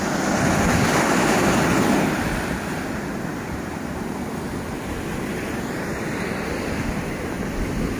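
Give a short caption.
Ocean surf breaking over rocks and washing up the sand in a steady wash.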